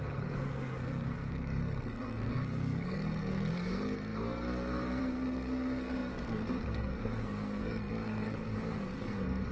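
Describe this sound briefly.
Polaris RZR 900 side-by-side's twin-cylinder engine running under load, its pitch repeatedly rising and falling as the throttle is worked.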